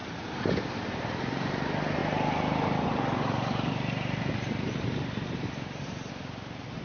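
A motor vehicle passing by: its engine noise swells over a few seconds and fades away. A single sharp knock sounds about half a second in.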